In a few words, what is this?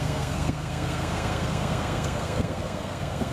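truck engine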